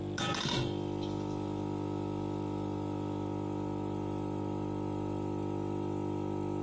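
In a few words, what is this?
cloche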